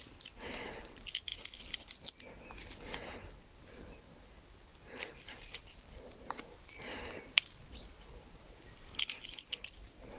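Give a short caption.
Carbon-steel sheepsfoot blade of a Coricama Italian army pocket knife whittling a stick: a run of faint, irregular short scraping cuts through bark and wood, with a few sharp clicks.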